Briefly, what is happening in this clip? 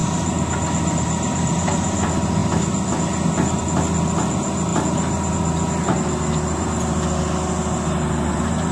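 Heavy diesel machinery engine running steadily at a low pitch.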